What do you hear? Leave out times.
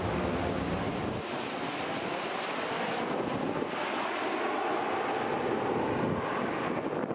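Boeing 737-800 airliner's CFM56-7B jet engines on landing approach as the plane passes low overhead.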